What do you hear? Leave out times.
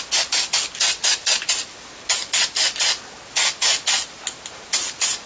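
Rust-Oleum aerosol spray paint can sprayed in many short, quick spurts of hiss, fired in clusters of two to about eight with short pauses between.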